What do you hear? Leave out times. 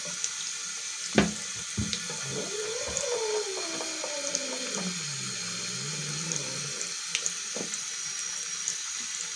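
Faucet running into a sink basin: a steady splashing hiss.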